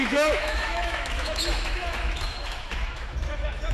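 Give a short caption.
Basketball game in a gym: a ball being dribbled on the hardwood court and players' and spectators' voices echoing around the hall.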